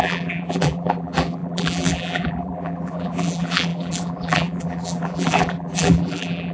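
Irregular small wooden clicks, taps and scrapes as the sliding panels of an old Japanese wooden puzzle box are pushed and worked by hand, with a few sharper knocks.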